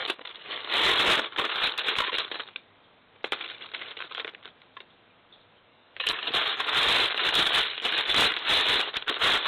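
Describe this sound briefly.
Loose plastic Lego bricks clattering and rattling as a hand rummages through a pile of them. The clatter comes in several bursts with short pauses.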